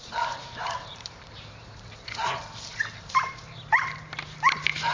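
Dogs playing rough, giving short yips and whines, with a quick run of brief rising-pitched yelps in the second half.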